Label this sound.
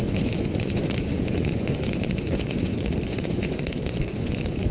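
lava flow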